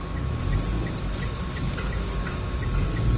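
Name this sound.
turn signal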